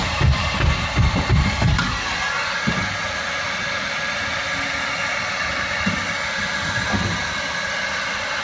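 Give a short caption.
Electric heat gun running steadily with a fan whine and hiss, heating sound-deadening mat on a car door to soften it before rolling.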